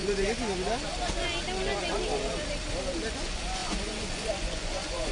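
Voices of several people talking in a crowded street market, over a steady low background hum.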